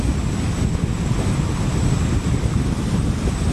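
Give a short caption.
Car driving at steady speed: a continuous low rumble of wind buffeting and road noise, with no changes or distinct events.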